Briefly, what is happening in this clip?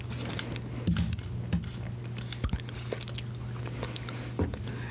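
Close-miked ASMR mouth and hand sounds into a foam-covered microphone.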